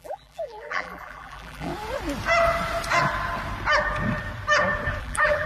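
German Shepherd giving some rising and falling whines, then barking about five times in a steady rhythm, roughly one bark every 0.7 seconds, as it is worked up against a helper in protection training.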